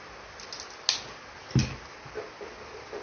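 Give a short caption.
A small screwdriver and fingers working the wound coil off a small electric fan motor's steel stator laminations: scattered light clicks, knocks and scrapes of metal.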